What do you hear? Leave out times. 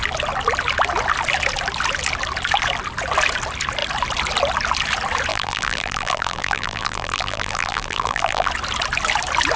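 A small trickle of water falling off a rock ledge into a shallow pool, splashing steadily in a continuous dribble.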